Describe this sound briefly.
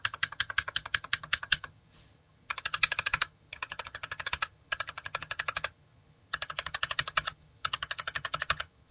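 Stock James Donkey S2 low-profile mechanical keyboard, with Gateron Brown low-profile 2.0 tactile switches and PBT low-profile keycaps, being typed on quickly: a dense patter of keystrokes.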